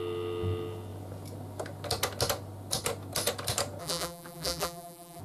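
UK dial tone from the handset of a 1981 GPO 782 touchtone telephone, a steady low hum that stops about a second in. Then a quick, uneven run of roughly a dozen sharp clicks as the phone's press buttons are pushed to dial out a number.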